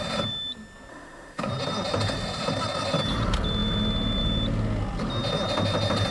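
Boat motor running with a steady high whine, cutting out for about a second near the start and then starting again.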